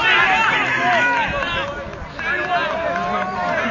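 Many voices of rugby players and sideline spectators shouting and calling out over one another during open play, with one long drawn-out shout about three seconds in.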